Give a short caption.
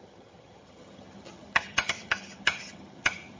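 Chalk writing on a chalkboard: groups of sharp taps and short scratches as letters are written.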